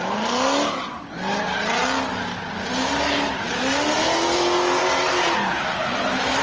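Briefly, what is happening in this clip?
Drift car sliding with its tyres screeching.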